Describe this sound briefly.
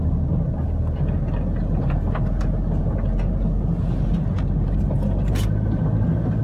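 An off-road vehicle's engine runs low and steady as it drives slowly through tall dry reeds, with stalks ticking and scraping against the body now and then.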